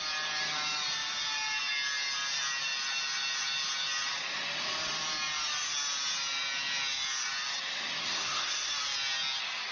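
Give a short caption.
Milwaukee corded angle grinder with a sanding disc grinding the steel edge of a Craftsman sharpshooter spade to sharpen it. The grinder starts up at the outset and runs steadily, its whine dropping in pitch each time the disc is pressed onto the blade and rising again when it is lifted off, several times over.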